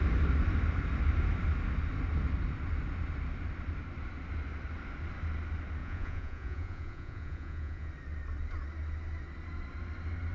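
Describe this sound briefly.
Honda CBR919RR inline-four engine running under wind buffeting on the onboard microphone as the bike rides the circuit, growing gradually quieter as it slows.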